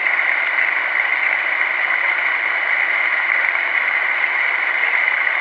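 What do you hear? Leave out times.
Floating pond fountain spraying water that falls back onto the surface: a steady splashing hiss.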